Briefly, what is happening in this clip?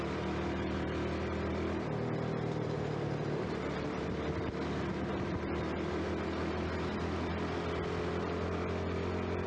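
Yamaha underbone motorcycle's small single-cylinder engine running under way.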